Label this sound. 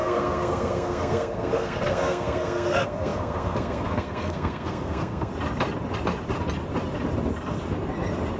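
steam whistle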